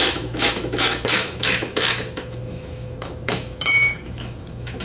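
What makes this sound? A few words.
ratchet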